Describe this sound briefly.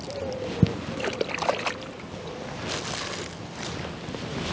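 Fast-flowing river water rushing steadily.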